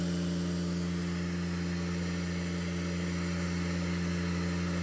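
3018 desktop CNC router's spindle running steadily while its end mill cuts aluminum: a steady hum with several pitched lines and a high hiss. The cut is chattering, which the owner puts down to too aggressive a cut and a slightly crooked spindle.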